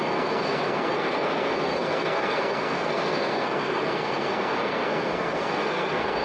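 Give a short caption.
Business jet's turbofan engines running on the runway.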